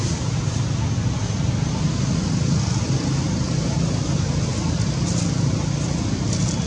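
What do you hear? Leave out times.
Steady low rumble and hiss of outdoor background noise.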